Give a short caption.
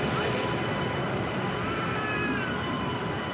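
Indian Railways electric locomotive and train at a station platform.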